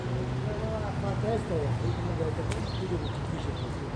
Stockholmer/Gotenburger Straße, Berlin - people, bikes, and a car passing by, birds.
[I used the Hi-MD-recorder Sony MZ-NH900 with external microphone Beyerdynamic MCE 82]
13 October 2012, ~14:00